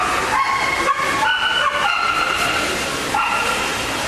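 A dog whining in a string of drawn-out cries that jump up and down in pitch, over the steady background noise of a busy hall.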